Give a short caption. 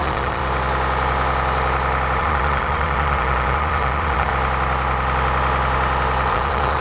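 Caterpillar C7 straight-six diesel engine idling steadily, heard close up at the open rear engine compartment of a Blue Bird All American bus.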